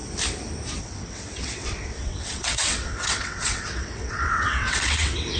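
A few faint, scattered clicks of a plastic 3x3 Rubik's cube's layers being turned by hand, the sharpest about three seconds in, against a quiet room.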